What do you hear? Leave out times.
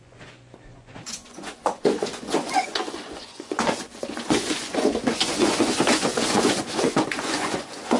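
A large cardboard shipping box and its plastic wrap being handled and torn open: rustling, crinkling and tearing with many knocks and thuds.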